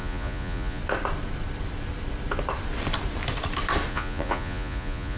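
Scattered clicks of computer keys and a mouse, a few single clicks and then a quick run of them around the middle, over a faint steady hum.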